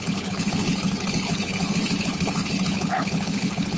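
Radial engine of a vintage military trainer aircraft idling unevenly with a miss, a sign that not all its cylinders are firing yet. There is a brief higher-pitched chirp about three seconds in.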